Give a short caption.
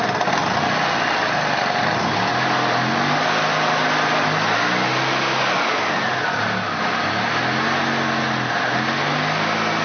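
A few clicks.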